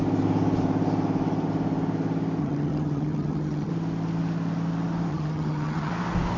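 A vehicle engine running at a steady speed, one unchanging drone; near the end low thumps come in under it.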